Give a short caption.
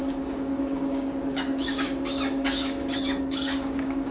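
A steady low mechanical hum runs throughout and is the loudest sound.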